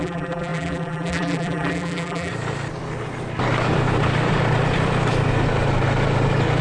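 Snowmobile engine running steadily while riding across snow, a steady hum under a wide rushing noise; it becomes louder about halfway through.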